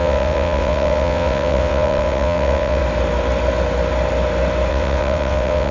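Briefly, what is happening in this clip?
Four-cylinder diesel engines of Massey Ferguson tractors running steadily under load as they drive 60-blade rotavators through the soil. The engine note is a constant drone with a steady whine in it.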